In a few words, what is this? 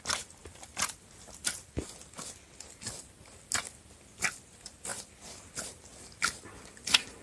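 footsteps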